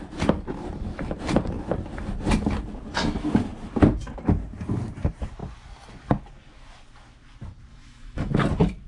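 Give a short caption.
Handling noise: a run of irregular knocks and clunks.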